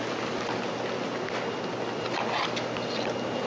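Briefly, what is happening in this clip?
Light taps and clicks of a miniature basket being batted about a hardwood floor by kittens.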